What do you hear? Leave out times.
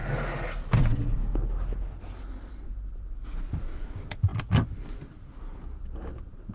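Motorhome kitchen doors being handled.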